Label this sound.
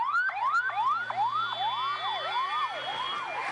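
siren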